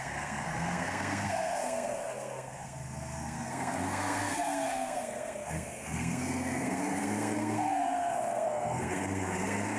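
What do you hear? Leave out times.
Mercedes-Benz 1933 truck's turbo-diesel engine pulling hard, its pitch climbing and dropping back again and again. After each drop the turbo gives a falling whistle and the exhaust crackles.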